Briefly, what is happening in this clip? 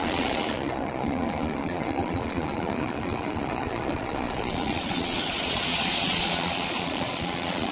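Scania tipper truck's diesel engine idling while its raised tipper trailer body discharges aggregate.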